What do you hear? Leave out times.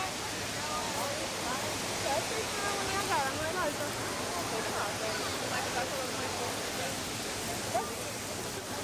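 The Horseshoe Falls at Niagara: a steady, loud rush of falling water and spray heard up close from the boat. Many scattered voices call out over it.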